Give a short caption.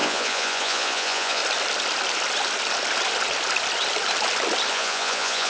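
Steady splashing and trickling of water spilling down a low concrete wall into a pond.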